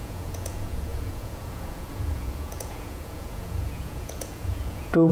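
A few faint computer mouse clicks, spaced a second or more apart, as a symbol is inserted into a Word document.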